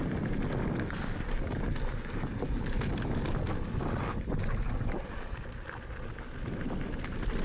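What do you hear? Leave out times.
Wind rushing over the camera microphone as a Santa Cruz Bronson mountain bike rolls down a gravel and small-stone trail, with continuous crunching and rattling from the tyres and bike over the stones.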